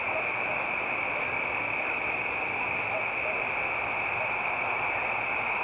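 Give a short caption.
Steady night insect chorus, a continuous high chirring.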